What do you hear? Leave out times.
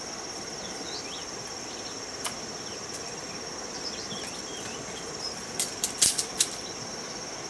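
Steady, high-pitched chorus of insects such as crickets, over a faint even hiss.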